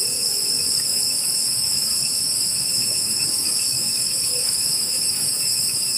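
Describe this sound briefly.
Steady high-pitched chorus of night insects trilling without a break, with a few faint clicks.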